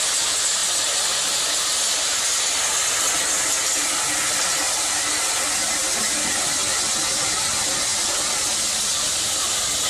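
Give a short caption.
A 24 by 16 heavy-duty hammer mill running steadily as it bashes shotgun shells apart against a half-inch slotted screen. It makes a loud, even, hiss-like noise with no breaks.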